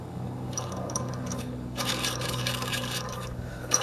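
Metallic rattling and jingling from the McCulloch 650 Pro chainsaw's stopped clutch assembly (shoes, springs and rim sprocket) as it is handled by hand, in three bursts, the last two louder.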